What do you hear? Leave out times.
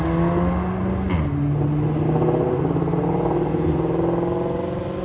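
Sports car engines accelerating hard one after another as the cars pull away, each rising in pitch, dropping at a gear change and climbing again. The cars include a Ford Mustang, an Audi R8 and a Nissan 350Z.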